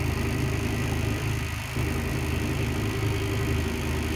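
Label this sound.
boat motor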